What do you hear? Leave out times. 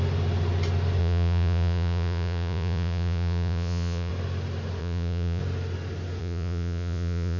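Twilight Express Mizukaze diesel-electric train (JR West Kiha 87 series) pulling slowly away, its engines giving a steady low hum.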